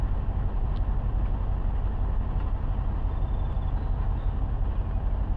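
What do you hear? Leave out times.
Vehicle engine idling steadily, a low even rumble heard from inside the cab.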